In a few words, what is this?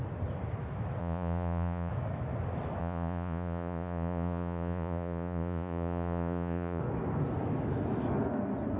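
background rumble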